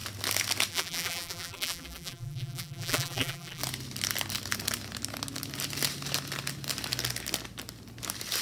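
Small clear plastic bags of diamond painting drills crinkling as they are handled and shuffled, an irregular run of crackles with a brief lull about seven and a half seconds in.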